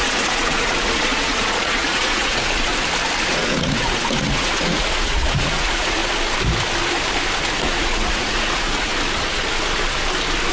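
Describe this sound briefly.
Steady running water, with a few soft low knocks scattered through it.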